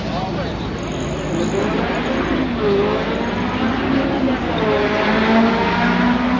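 Outdoor crowd ambience: people talking nearby over a steady background din of a busy lot, with no single event standing out.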